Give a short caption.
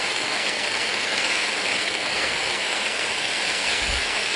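8-inch conic fountain firework burning.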